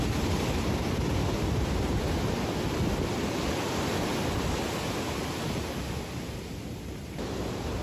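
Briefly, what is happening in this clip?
Ocean surf breaking and washing up the beach in a steady rush of water noise, with wind rumbling on the microphone.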